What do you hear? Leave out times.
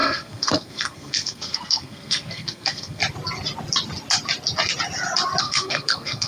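Close-miked chewing of a raw green chilli: a run of wet crunches and mouth clicks.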